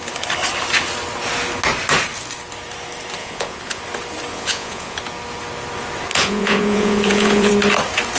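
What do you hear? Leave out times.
Scattered light clicks and knocks of a MacBook Pro's aluminium case being handled, turned over and its lid opened.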